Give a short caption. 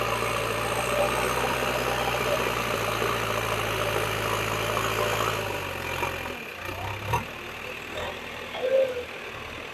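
JCB 3DX backhoe loader's diesel engine running steadily as its front bucket pushes soil.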